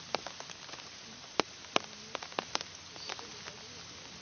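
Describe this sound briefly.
Rain falling steadily, with many irregular sharp taps of single drops striking close by.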